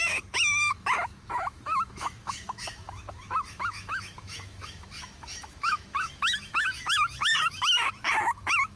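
A very young puppy crying in a quick series of short, high-pitched squeaks, each rising and falling in pitch. The cries thin out around the middle and come fast again in the second half.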